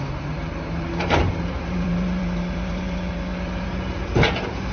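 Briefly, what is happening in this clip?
Split-body rear-loader garbage truck working its brand new cart tippers.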